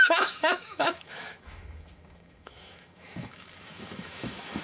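A man laughing in short bursts for about a second, then faint scratching and rustling of a cardboard box with a cat inside it.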